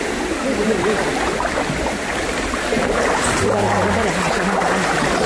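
Steady rush of a shallow, rocky mountain stream, with people's voices over it now and then, loudest about three and a half to four and a half seconds in.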